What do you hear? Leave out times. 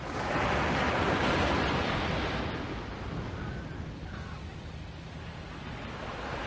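Small waves breaking on a sand beach.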